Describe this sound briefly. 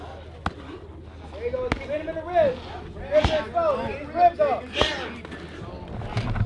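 Onlookers shouting during a gloved fist fight.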